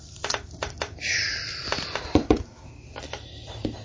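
A sleeved trading card being handled in gloved hands and slid into a rigid plastic top loader: scattered light plastic clicks, with a short sliding rustle about a second in.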